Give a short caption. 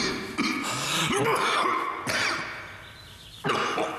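A man's violent coughing fit.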